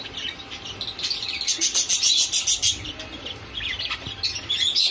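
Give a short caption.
Caged pet parakeets, including budgerigars, chirping and chattering in many short high calls.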